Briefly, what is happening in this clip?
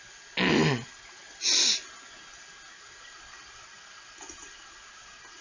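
Three short, loud breath noises close to a microphone.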